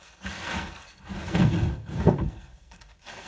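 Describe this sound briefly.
Rough-sawn wooden boards being handled and stacked: repeated thunks and clatters as boards are set down on the pile, with scraping as they slide along each other.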